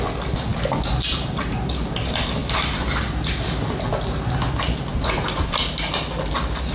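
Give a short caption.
Instant ramen noodles slurped off a spoon.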